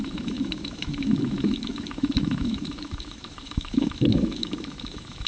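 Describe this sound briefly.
Underwater sound picked up by a camera in a waterproof housing: irregular low, muffled surges of moving water, with scattered sharp clicks and a faint steady high tone throughout.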